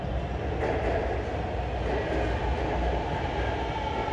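Lahore Orange Line metro train pulling into an elevated station: a steady rumble of wheels on rail with a faint whine and a couple of clacks.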